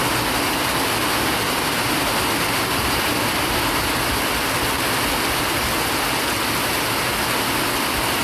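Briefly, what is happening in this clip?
Heavy rain falling steadily, a constant even hiss.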